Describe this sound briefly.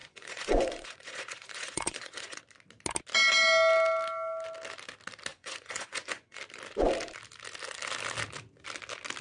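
Plastic lollipop wrappers crinkling and tearing as they are handled and opened, with three sharp clicks along the way.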